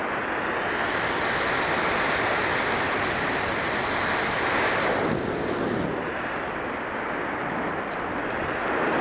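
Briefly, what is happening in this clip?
Air rushing over an RC sailplane's onboard camera microphone in flight, a steady loud rush that swells and eases with airspeed.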